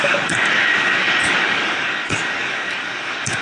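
A few sharp clicks and taps of a stylus on a pen tablet, the loudest a little past halfway, over a soft hiss.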